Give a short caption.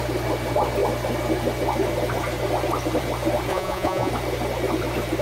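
Steady bubbling and trickling of aquarium water over a low, steady hum.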